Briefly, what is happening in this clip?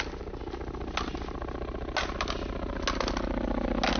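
Helicopter approaching, its rotor and engine sound growing steadily louder.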